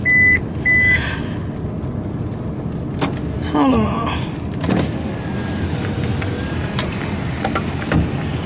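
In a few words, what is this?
car warning chime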